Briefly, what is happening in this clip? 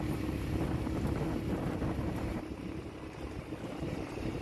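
ATV engine running steadily on a dirt trail.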